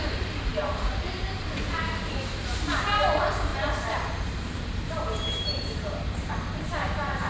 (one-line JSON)
{"title": "Shuangxi Station, New Taipei City - Train station hall", "date": "2012-06-29 17:34:00", "latitude": "25.04", "longitude": "121.87", "altitude": "34", "timezone": "Asia/Taipei"}